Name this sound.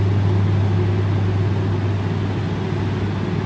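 hum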